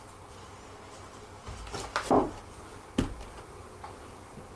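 Wooden chair leg being handled and fitted onto the chair's corner bracket: soft handling sounds and two sharp knocks about a second apart, the first the loudest.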